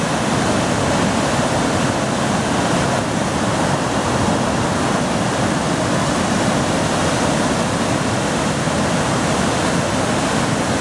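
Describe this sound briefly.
Bald River Falls running high after heavy rain: a loud, steady rush of water plunging over the rock ledge into the pool below.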